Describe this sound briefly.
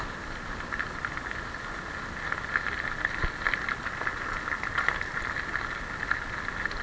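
Rockrider mountain bike rolling along a gravel track: a steady hiss of tyres on loose gravel with scattered small clicks and rattles.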